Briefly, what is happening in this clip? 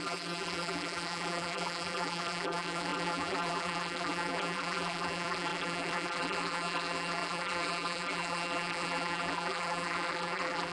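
Steady drone of a light aircraft's engine and propeller, with a faint whine that drifts slightly in pitch.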